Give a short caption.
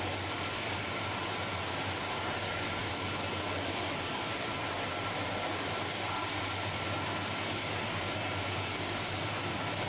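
Boeing 747-400 freighter's four jet engines at taxi power: a steady whine and hiss over a low rumble, with a thin whistling tone that slowly sinks a little in pitch.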